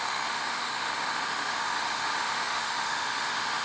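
Ridgid Octane quarter-inch hex impact driver hammering steadily under heavy load as it drives a 5/8-inch by 8-inch galvanized lag bolt into a log round.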